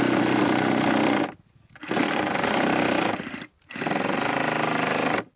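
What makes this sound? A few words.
reciprocating saw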